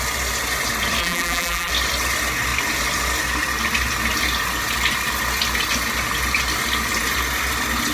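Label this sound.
water tap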